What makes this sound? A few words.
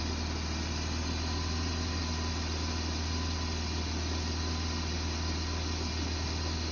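motorcycle engine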